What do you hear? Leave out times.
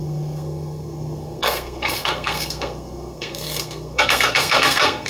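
Small metal parts and tools clinking and clattering as they are handled: a few scattered clicks.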